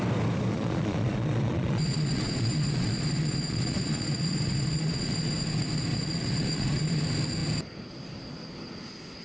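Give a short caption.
Canadair CT-114 Tutor jets taxiing, their turbojet engines giving a steady high-pitched whine over a rush of exhaust noise.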